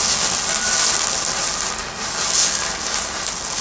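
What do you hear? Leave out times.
Thermite burning in a heap on a steel padlock: a continuous fizzing, sizzling hiss.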